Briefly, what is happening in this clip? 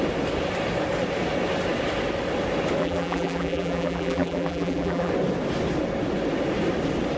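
SNCF X4200 panoramic diesel-electric railcar running along the line, heard from inside the cab: a steady, even mix of engine and wheel-on-rail noise with a constant hum.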